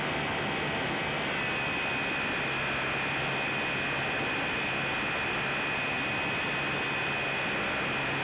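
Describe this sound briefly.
Electric motor and propeller of a radio-controlled Super Cub model plane in flight, heard from the onboard camera: a steady whine with a low drone under heavy wind rush, loud and distorted. The pitch shifts a few times as the throttle changes.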